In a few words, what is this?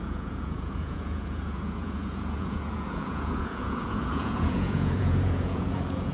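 vehicle engine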